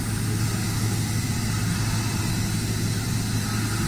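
DMG Mori horizontal machining center running: a steady hiss over a constant low hum.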